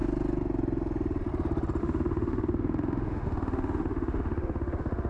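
Quad (ATV) engine running steadily with a fast, even pulse; it is a little quieter after about three and a half seconds.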